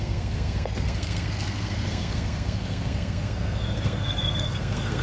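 Steady low rumble of engine and road noise from riding in a moving vehicle, with one short tick about a second in.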